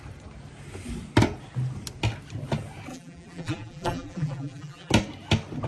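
Irregular knocks and thuds aboard a small fishing boat at sea, about seven in six seconds, over a low steady hum.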